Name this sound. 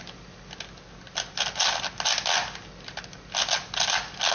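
puzzle cube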